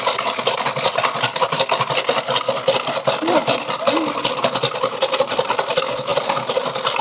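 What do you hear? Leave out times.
Cool Maker KumiKreator plastic bracelet-braiding machine being worked continuously, its plastic mechanism giving a steady, rapid clicking whirr as the cord is braided.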